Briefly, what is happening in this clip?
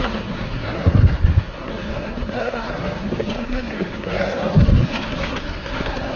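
Mountain bike rolling along a dirt cross-country trail, picked up by an action camera riding with it: continuous tyre and frame rattle with scattered sharp knocks as the bike hits bumps.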